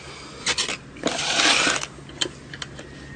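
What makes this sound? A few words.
ambience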